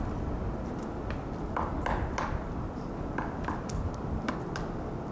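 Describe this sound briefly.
Pileated woodpecker pecking and chiselling into a dead trunk.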